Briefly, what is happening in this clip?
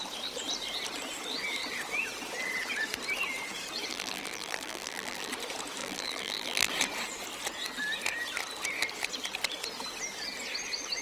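Woodland birds singing, with many short chirps and repeated buzzy trills, over the steady trickle of a shallow rocky stream.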